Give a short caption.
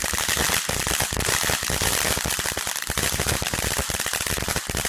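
Consumer ground fountain fireworks.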